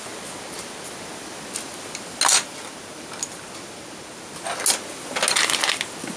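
Small hard clicks of colored pencils and tools being handled and set down on a desk: one sharp click about two seconds in, then a lighter click and a short patter of clicks and rattling a little past the middle.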